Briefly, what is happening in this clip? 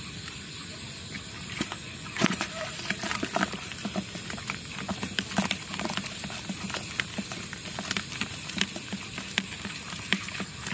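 Frogs croaking outdoors at night after heavy rain, over a steady high-pitched whine.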